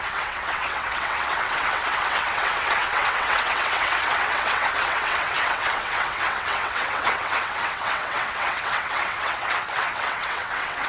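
Audience applauding, a steady mass of clapping that fades out over the last couple of seconds.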